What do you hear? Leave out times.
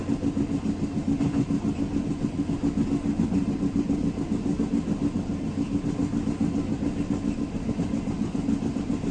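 Passenger train running at speed, heard from on board: the steady, loud running noise of the coach's wheels on the rails.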